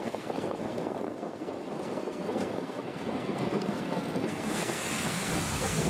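Durango & Silverton narrow-gauge train running along the track: continuous wheel-on-rail rumble and rattle of the coach's running gear, with a brighter hiss coming in about five seconds in.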